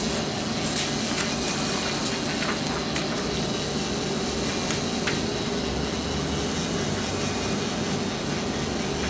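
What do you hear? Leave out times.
LEGO Mindstorms NXT servo motor running steadily, turning the plotter's paper-feed rollers to draw a sheet in, with a few faint clicks.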